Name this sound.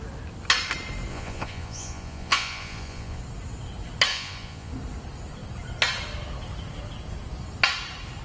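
knocking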